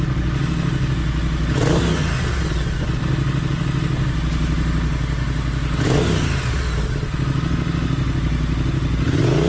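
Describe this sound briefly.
Triumph Speed Twin's parallel-twin engine running through a Nuke aftermarket exhaust with x-pipe.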